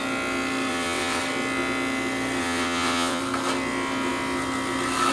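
Inexpensive corded electric hair clipper buzzing steadily as it shaves the back of the neck close, turning briefly louder and raspier a couple of times as it cuts.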